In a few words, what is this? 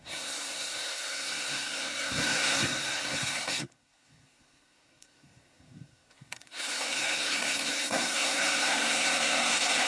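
drill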